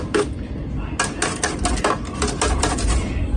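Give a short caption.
Metal box grater clicking and tapping against a stainless steel bowl while sweet cassava is grated.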